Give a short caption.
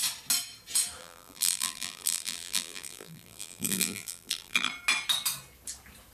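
Cutlery clinking and scraping against ceramic bowls and plates while people eat.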